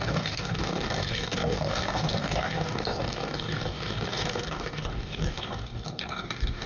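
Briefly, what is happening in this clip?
Cold water poured from a glass measuring cup into a ceramic bowl of dissolved strawberry gelatin, splashing steadily, while a wire whisk stirs the liquid and ticks against the bowl.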